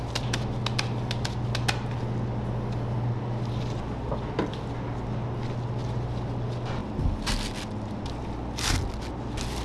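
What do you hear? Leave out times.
Raw ground beef being packed into balls by gloved hands: a run of quick, sharp sticky clicks and squishes. Later comes the crinkling of a plastic sheet as the meatballs are laid into a lined tray.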